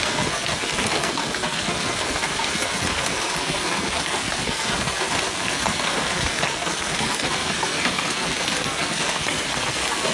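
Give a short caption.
Heavy hailstorm: hailstones pelting the ground in a loud, dense, steady patter of countless small impacts.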